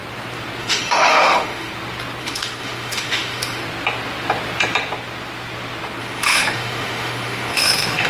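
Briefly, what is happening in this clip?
A tap being worked by hand into a drilled bolt hole in a steel plate.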